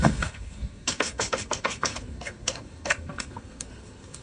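A door being opened, with a couple of low knocks as the handle is worked. About a second in comes a quick, irregular run of light clicks and scrapes from small items being handled.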